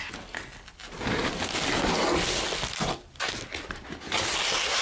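Large flexible backdrop sheets rustling and flexing as they are pulled out of a fabric carrying case and handled. The rustle is loudest about two seconds in, with a short sharp click about three seconds in.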